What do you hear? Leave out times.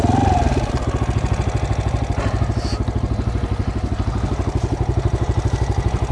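Off-road motorcycle engine running at low speed as the bike is ridden over a leaf-covered trail.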